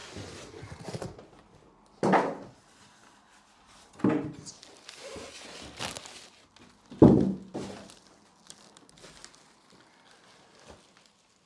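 Cardboard box and packaging handled while a large TV is lifted out: rustling and scraping with three dull thuds, the loudest about seven seconds in, then quieter handling noise.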